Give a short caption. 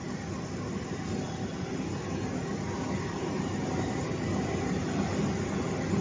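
Diesel locomotive engine running at a station, its rumble growing slowly louder.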